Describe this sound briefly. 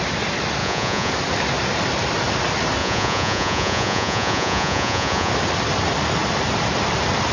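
Waterfall rushing: a loud, steady roar of falling water.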